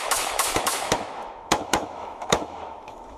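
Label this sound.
gunshot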